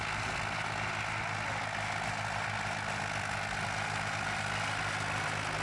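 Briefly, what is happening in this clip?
Diesel engines of old farm tractors running steadily under way, a low even drone with a rattly engine noise over it.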